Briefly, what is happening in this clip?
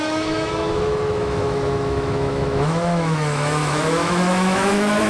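Racing car engines revving hard, the pitch sweeping up and down quickly with throttle blips and gear changes.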